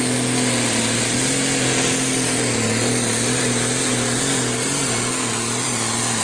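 John Deere 4010 hot farm pulling tractor's engine running flat out under load as it drags the weight sled. The pitch wavers slightly, then sags about six seconds in.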